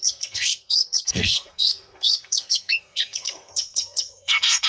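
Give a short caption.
Long-tailed shrike (cendet) singing.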